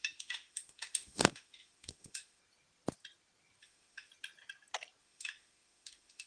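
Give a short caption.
Plastic Lego bricks clicking and rattling as they are handled and pressed together, in scattered sharp clicks at irregular times.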